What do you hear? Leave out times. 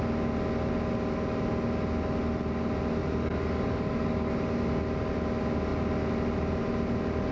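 Piper Cherokee 180's four-cylinder Lycoming engine and propeller droning at a steady pitch in flight, heard from inside the cabin.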